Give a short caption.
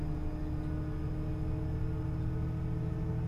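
A JR East KiHa 110 diesel railcar's turbocharged Niigata DMF13HZA engine, heard from inside the passenger car, pulling hard in first direct-drive gear with its note slowly rising as the train gains speed.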